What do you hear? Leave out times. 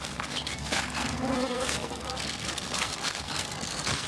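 Steady insect buzzing, with the rustle and crinkle of plastic gloves and foam takeaway boxes being handled.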